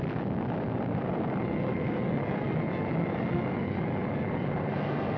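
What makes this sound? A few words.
explosion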